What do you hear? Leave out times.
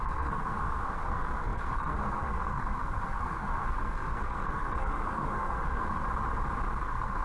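Steady road and tyre noise of a car cruising on an asphalt highway at about 80 km/h, heard from inside the cabin as an even, unbroken hiss with a low rumble beneath.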